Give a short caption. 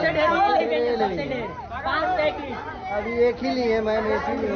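Several people talking over one another at once: lively group chatter.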